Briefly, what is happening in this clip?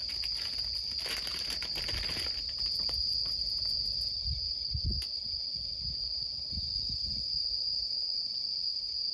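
An insect, such as a cricket, trilling continuously on one steady high pitch.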